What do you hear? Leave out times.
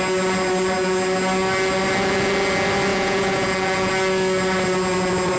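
Motors and propellers of a model C-124 Globemaster running steadily in flight, a droning hum of several tones heard from a camera on board the plane.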